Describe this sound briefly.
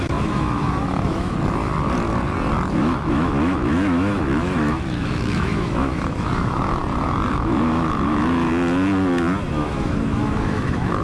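A 250cc motocross bike's engine racing hard, revving up and down through the gears, heard from the rider's onboard GoPro, with other dirt bikes racing close by.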